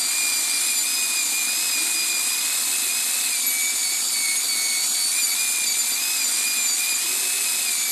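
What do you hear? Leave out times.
Plunge router running with a steady high-pitched whine as it cuts a mortise into the wooden edge of a workbench, the pitch wavering slightly with the load.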